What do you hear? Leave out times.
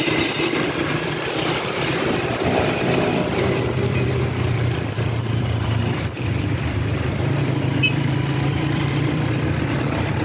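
Honda CG125 motorcycle's single-cylinder four-stroke engine running steadily while being ridden through street traffic.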